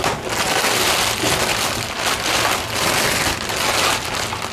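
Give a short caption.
Clear plastic packaging bags crinkling and rustling as they are pulled off by hand, in irregular handfuls of crackles.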